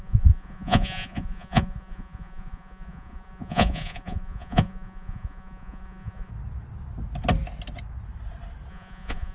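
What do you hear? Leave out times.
Irregular clicks, clinks and knocks of small metal parts and hand tools being handled while fitting a steering wheel hub in a car.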